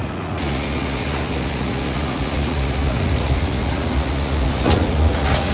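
Heavy machinery running with a steady low hum, joined by a few sharp clanks near the end.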